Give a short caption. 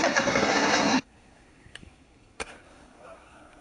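Skateboard wheels rolling on pavement, broken by sharp snaps and clacks as the board is popped and lands.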